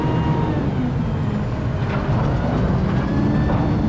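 Roll-off truck's diesel engine running steadily while its hydraulic hoist lowers a steel dumpster container off the bed.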